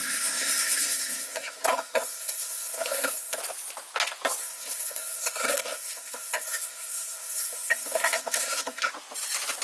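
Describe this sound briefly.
Cloth pad rubbing paste wax over the finished teak surfaces of a sideboard: a continuous scrubbing hiss broken by many small clicks and taps.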